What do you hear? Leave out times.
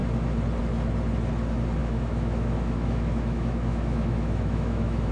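A steady low machine hum with several steady tones in it, unchanging throughout.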